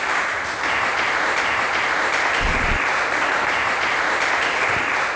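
Audience applauding steadily, a dense patter of many hands clapping, cut off abruptly near the end.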